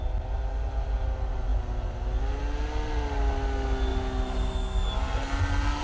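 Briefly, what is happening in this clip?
Motor and propeller of an RC paramotor in flight, a hum whose pitch rises and falls with the throttle.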